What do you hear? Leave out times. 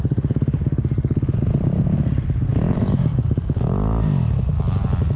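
Motocross bike engines: one dirt bike runs close by with a steady, rapid beat.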